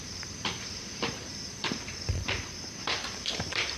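Footsteps on hard stairs, sharp steps that come louder and closer together in the second half, over a steady high chirring of crickets.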